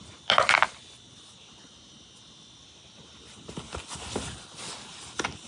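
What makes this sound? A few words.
plastic container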